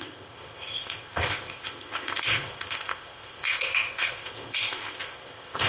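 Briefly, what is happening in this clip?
Scattered light clicks and knocks from a BaBylissPRO 1¼-inch spring curling iron being handled, its clamp opening and closing on locks of hair.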